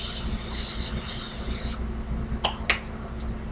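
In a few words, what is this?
cooking spray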